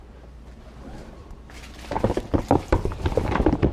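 Close-up handling noise: a quick run of knocks, taps and rubs against the table surface, starting about halfway in, as the camera is set down at table level beside a cookie held by small hands.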